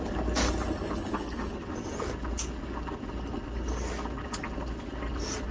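A pot of chicken and rice soup simmering, with a few light clicks of a metal spoon against the pot and two short slurps as it is tasted from the spoon.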